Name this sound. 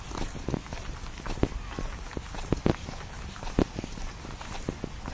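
footsteps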